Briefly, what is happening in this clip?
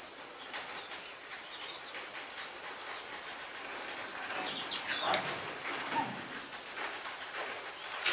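A steady, high-pitched insect chorus holding one unbroken note.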